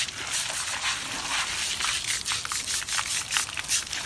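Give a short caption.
Water from a garden hose spraying and splashing on an elephant's foot and the wet concrete floor, with repeated scrubbing strokes of a brush on the foot's sole.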